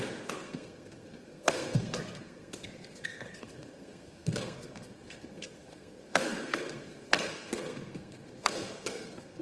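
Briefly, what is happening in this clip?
Badminton rackets striking the shuttlecock in a doubles rally.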